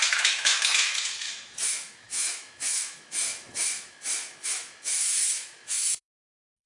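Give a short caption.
Aerosol can of etch primer being shaken with a rattly hiss.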